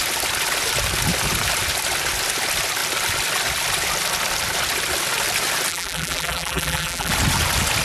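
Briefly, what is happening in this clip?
Water running steadily down a narrow channel cut in a mud bank and pouring into a woven fish trap, splashing without a break.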